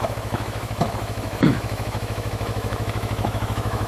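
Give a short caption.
An engine running steadily.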